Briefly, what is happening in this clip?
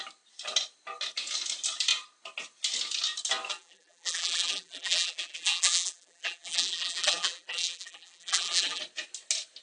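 Stones being stirred around in a saucepan of milk with a spoon: irregular scraping and clattering of stone and spoon against the metal pan, with the liquid sloshing.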